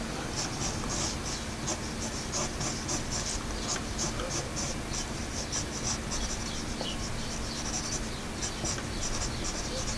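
Pencil scratching on paper in quick, short, faint strokes, several a second, as a drawing is sketched in.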